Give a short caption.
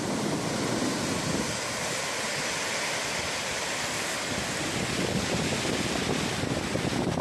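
Small waves breaking and washing up a sandy beach, mixed with wind rumbling on the microphone.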